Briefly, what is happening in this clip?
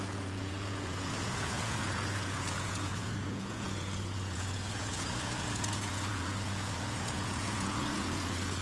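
Honda petrol walk-behind lawn mower running steadily while cutting grass. The cutting noise swells and fades several times as the mower is pushed back and forth.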